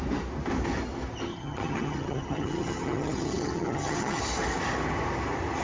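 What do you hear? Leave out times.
JR East E233-0 series electric train running, heard from inside the car, its wheels clicking over the joints of unwelded jointed rail.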